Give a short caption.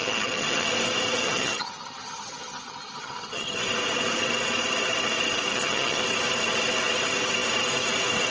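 A mill-drill's spindle drives an 8.5 mm tapping drill into a metal block for an M10 thread, running with a steady high whine while it cuts.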